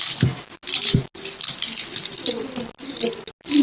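Crisp baked filo pastry crackling and crunching in short bursts as it is cut and broken apart with a utensil, with two dull knocks in the first second or so.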